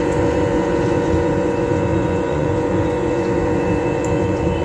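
A steady background hum made of several held tones, unchanged throughout, with a faint tick or two; the hand-folding of the dough makes no distinct sound.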